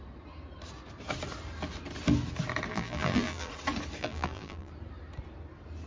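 Cardboard shoebox being handled: the lid and box rustle and scrape against each other, with one sharp knock a little over two seconds in, the loudest sound, and several smaller taps until about five seconds in. A low steady hum runs underneath.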